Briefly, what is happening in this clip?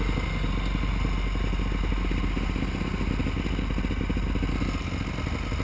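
Honda supermoto motorcycle engine heard from a bike-mounted camera.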